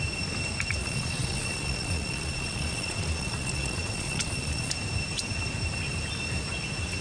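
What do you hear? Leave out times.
Steady insect chorus: a continuous high buzz held on one pitch, with scattered faint clicks and a low rumble underneath.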